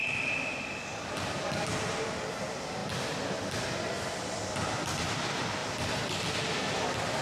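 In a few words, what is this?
whistle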